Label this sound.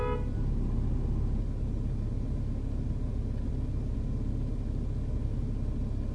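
car horn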